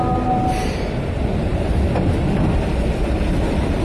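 Keihan 700 series electric train rolling slowly into the station and braking, its wheels rumbling on the rails. A steady whine fades out under a second in, with a short hiss, and a single clank comes about two seconds in.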